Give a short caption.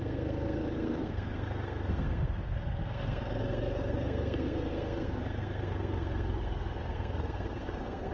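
Off-road motorcycle engine running as the bike is ridden, its pitch rising and falling with the throttle.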